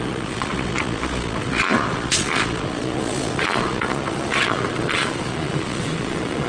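Several short knocks and taps, about half a dozen between about two and five seconds in, from wooden posts being handled and steadied. They stand over a low, even outdoor background noise.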